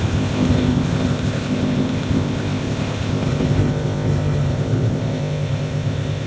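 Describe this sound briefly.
Motorcycle engine running steadily at a constant pitch under wind and road noise while riding downhill.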